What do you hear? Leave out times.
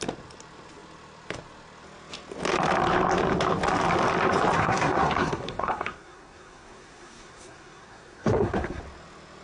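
Short knocks and rattles of plastic bins and scrap being handled.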